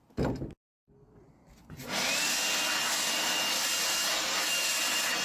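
Cordless blower switched on about two seconds in, its motor spinning up to a steady high whine over a loud rush of air as it blows polystyrene crumbs off the scaffold boards. A short burst of noise comes just before it starts.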